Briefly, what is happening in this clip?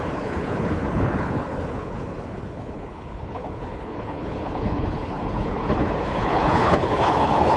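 A JR Central KiHa 75 diesel railcar train passes close by.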